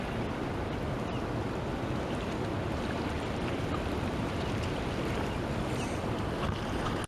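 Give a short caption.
Steady rush of the Wisconsin River's rapids, with two short knocks.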